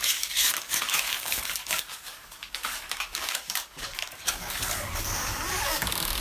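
A wad of paper banknotes being crumpled and rustled in the hands: a quick run of sharp crinkles. About four and a half seconds in this gives way to a steadier rustle with a low rumble of movement.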